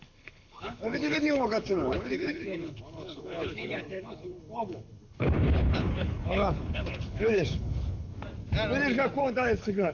Dubrovnik, October 1991, bombardment of town - Porporela, Radio Dubrovnik stuff surprised by shelling
recorded by the stuff of Radio Dubrovnik ( named in war days "Submarine by the course of 105 MGH"); one of the first shellings of the town core: explosions, counting hits, running away, the siren
Dubrovnik, Croatia, 5 October 1991